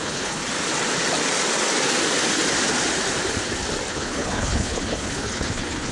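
Sea waves surging and breaking on the shore, swelling about one and a half to two and a half seconds in, with wind rumbling on the microphone; the sound drops away abruptly just before the end.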